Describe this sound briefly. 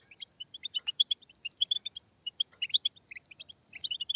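A group of European goldfinches chirping and twittering in quick runs of high, tinkling notes, with a few short breaks.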